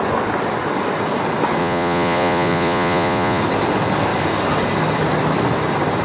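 Steady rushing background noise, a little louder about two seconds in.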